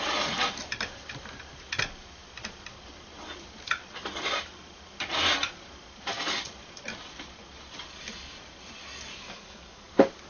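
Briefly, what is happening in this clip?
Handling noises from the ceiling fan's metal center housing being worked on by hand: intermittent scraping and rubbing with light metallic clinks, and a few sharp clicks.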